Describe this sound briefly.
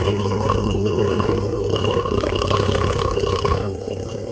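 Sonalika RX 47 4WD tractor's diesel engine running under load as it drags a five-tine plough through the soil.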